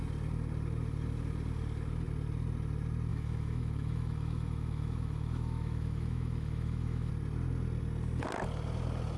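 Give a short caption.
Suzuki GSX-S1000GT's inline-four engine running steadily at low speed.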